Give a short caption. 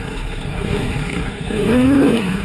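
Dirt bike engine running on a trail.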